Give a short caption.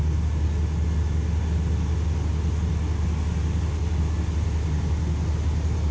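Steady low rumble of a standing diesel passenger train's engines idling at the platform, even and unchanging throughout.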